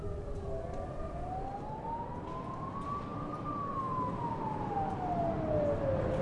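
A siren wailing in a slow rise and fall: it climbs for about two and a half seconds, falls for nearly three, then starts climbing again near the end, over a low rumble.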